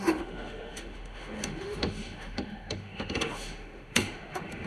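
Light plastic clicks and taps as the ink supply tubes of an Epson L3210 printer are pressed into their guides on the print-head carriage, with a few scattered clicks and the sharpest one about four seconds in.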